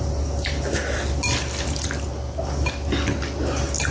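Eating noodles with chopsticks from a ceramic bowl: wet, drippy mouth and slurping sounds with a few light, sharp clicks of utensils against the bowl, the sharpest about one and a half seconds in.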